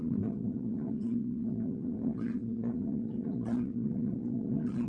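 Steady low mechanical hum made of several constant tones, with a short crisp sound about every second or so.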